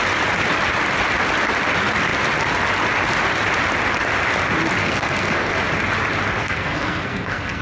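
Large audience applauding, steady and loud, slowly dying down over the last couple of seconds.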